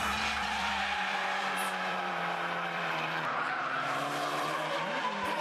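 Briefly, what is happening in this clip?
Drift cars' engines revving up and down while their tyres squeal and skid as they slide sideways.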